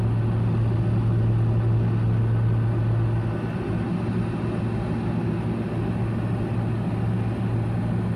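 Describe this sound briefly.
Propeller aircraft in flight, heard from inside its cabin: a steady engine and propeller drone with a deep, even hum.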